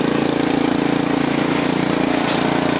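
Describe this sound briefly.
Riding lawn mower's engine running steadily.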